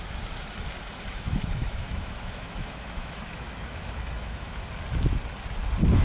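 Wind buffeting an action camera's microphone in gusts over a steady hiss, the strongest gust near the end.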